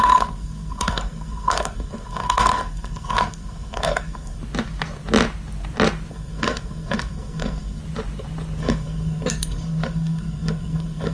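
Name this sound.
chalk eating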